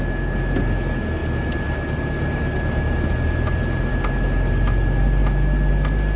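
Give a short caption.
Car cabin noise while driving: a steady low engine and road rumble with a thin, steady high-pitched whine over it.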